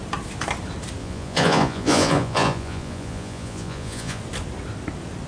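A few faint clicks and three short rustling, handling noises about one and a half to two and a half seconds in.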